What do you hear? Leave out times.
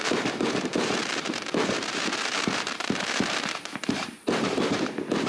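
A 100-shot 30 mm fireworks cakebox assortment firing shot after shot in quick succession: a dense run of launch thumps and shell bursts.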